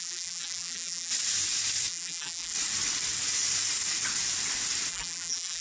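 Small mango pieces sizzling in a little hot ghee in a kadai, a steady hiss that eases off slowly. About five and a half seconds in, a spatula starts scraping and stirring them in the pan.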